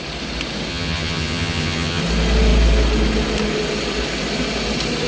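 Suzuki Futura 1.5 injection engine idling steadily with its radiator cap off, swelling slightly a little past halfway. Gas is bubbling up through the coolant, which the mechanic takes for a compression leak into the cooling system, possibly a leaking head gasket.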